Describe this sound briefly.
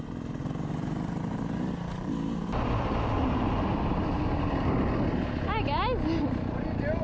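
Dirt bike engines running steadily while riding.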